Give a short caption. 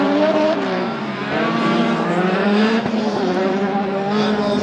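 Autocross race car engines at full throttle, one car after another, their pitch repeatedly rising and dropping through revving and gear changes.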